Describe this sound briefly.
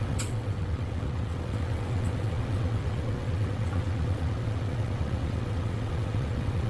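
A steady low hum with a faint even tone above it, unchanging throughout.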